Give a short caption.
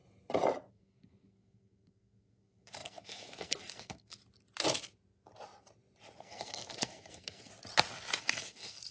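Cardboard model-train box and paper being handled: the box opened, an envelope and instruction sheet taken out and unfolded, rustling and crinkling in several bursts with a few sharp clicks.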